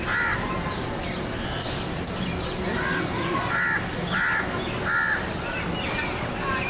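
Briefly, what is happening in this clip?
Birds calling among park trees: a series of short, harsh repeated calls, about seven of them, with higher chirps scattered in between, over a steady low background hum.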